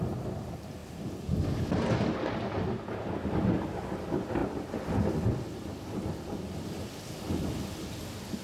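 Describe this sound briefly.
Heavy rain from a sudden cloudburst falling steadily as an even hiss.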